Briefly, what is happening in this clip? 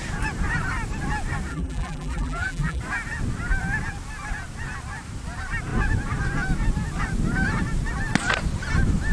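A flock of wild geese calling continuously as they fly overhead, a dense chatter of many overlapping honks, over wind rumbling on the microphone.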